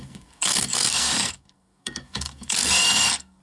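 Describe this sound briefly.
Metal hand tools clicking and clinking against a Mitsubishi 4G63 cylinder head in irregular small knocks.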